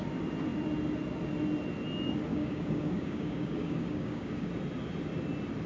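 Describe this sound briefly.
Light rail car running along the track, heard from inside the car.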